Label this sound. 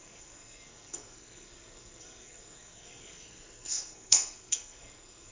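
cooking utensils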